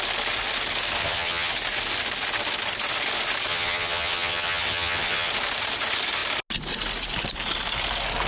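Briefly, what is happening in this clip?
Hail and rain pelting down in a steady, dense hiss.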